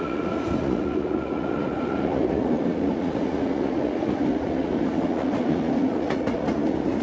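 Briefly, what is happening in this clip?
Passenger train running at speed, wheels clattering over the rail joints, heard close up from an open carriage window.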